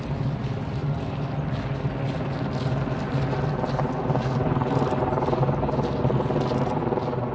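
Steady engine drone with a strong low pitch, fading out at the very end.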